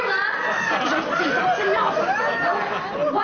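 Several voices talking over one another in excited chatter, with no single clear line of speech.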